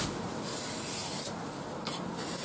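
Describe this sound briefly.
Scandi grind knife blade being stroked along a micromesh abrasive strop: a series of faint, soft rubbing and hissing strokes as the edge is polished toward a mirror finish.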